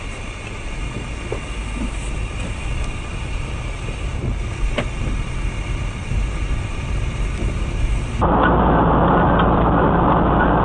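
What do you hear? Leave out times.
Steady engine and road noise of a moving vehicle, as heard by its dashcam inside the cabin.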